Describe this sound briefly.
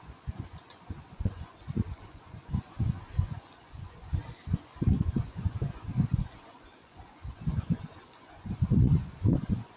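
Irregular low thumps and rumbling on the laptop microphone, with a few faint computer mouse clicks as a letter is copied and placed on screen.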